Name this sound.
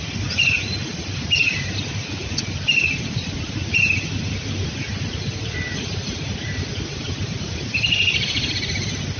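bird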